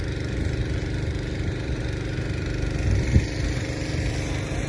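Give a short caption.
An engine running steadily at idle.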